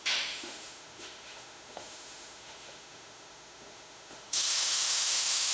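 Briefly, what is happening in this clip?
Compressed-air paint spray gun hissing steadily as it lays the black colour coat on a hood.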